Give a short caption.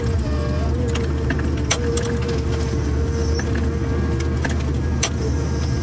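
Forestry harvester's diesel engine running steadily under a constant hydraulic whine while the harvester head works, with three sharp clicks spread through it.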